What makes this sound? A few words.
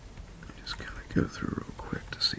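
voice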